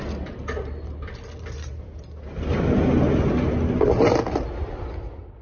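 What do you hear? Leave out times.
A bunch of keys jangling and clinking against a padlock as it is unlocked.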